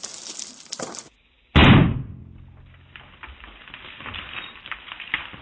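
A single 9mm pistol shot about one and a half seconds in, fired at close range into a twine-wrapped concrete armour panel, with a tail that dies away over about a second. It is the second round into the panel, which the panel stops.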